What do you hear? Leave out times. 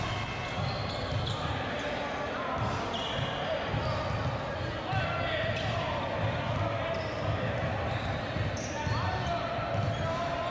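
Indoor youth basketball game echoing in a large gym: the ball bounces as it is dribbled, and players and spectators talk and call out.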